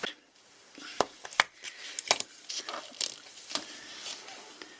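Light metallic clicks and taps, about five scattered over a few seconds with faint rustling between, as a chrome pocket watch case is handled and its back is opened.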